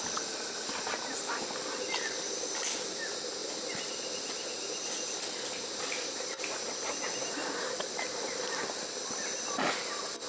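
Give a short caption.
Tropical forest ambience.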